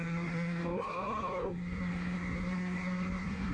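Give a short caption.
Benelli motorcycle with an aftermarket exhaust running at road speed, a steady engine note that steps in pitch a few times as the rider works the throttle and gears.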